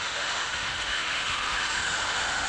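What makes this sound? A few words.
mechanical noise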